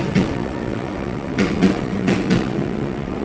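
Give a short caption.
Osaka Metro 66 series subway train with Mitsubishi GTO-VVVF traction equipment running on the line: steady rumble of wheels on rail.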